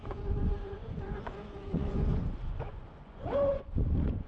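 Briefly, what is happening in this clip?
Traxxas Spartan RC boat's brushless motor whining steadily as the boat runs across the water.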